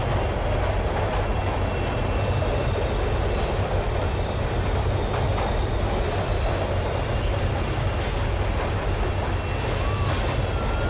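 New York City subway train running, heard from inside the car: a steady rumble of wheels on track. Thin, high wheel-squeal tones join in during the second half.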